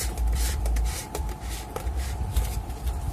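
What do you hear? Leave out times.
Plastic exhaust-fan blade being pushed onto the motor shaft and locked in place by hand: scattered light clicks and knocks of plastic handling.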